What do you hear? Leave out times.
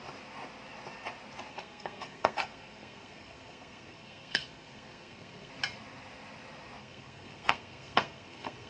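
Kitchen knife chopping fried chicken liver on a plastic cutting board: irregular sharp knocks of the blade striking the board, some in quick runs and some single, with short pauses between.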